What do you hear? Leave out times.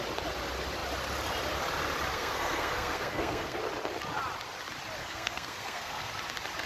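Floodwater rushing through a street in a steady noisy rush, with rain and indistinct voices of onlookers.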